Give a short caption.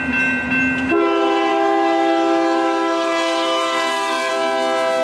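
Freight locomotive's air horn sounding several long blasts for the grade crossing, over the steady ringing of the crossing-signal bell.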